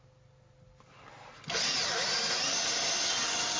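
Power drill starting up about one and a half seconds in and then running steadily at speed with a high whine, drilling to mark the hole positions for the threaded rod.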